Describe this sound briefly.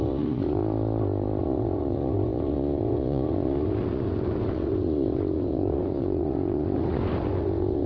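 125cc dirt bike engine running under way, its pitch rising and falling as the throttle is opened and eased off.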